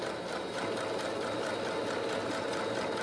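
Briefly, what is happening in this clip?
Electric sewing machine running steadily, sewing a straight-stitch seam across layered fabric.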